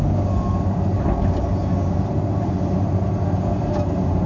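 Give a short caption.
Cat 385C L excavator's C18 diesel engine running steadily under digging load, heard from inside the cab. Short whining tones come and go as the boom and bucket move, with a few sharp knocks.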